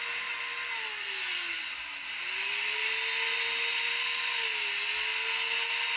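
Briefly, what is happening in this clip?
Carving chainsaw running at high speed while cutting feather grooves into wood.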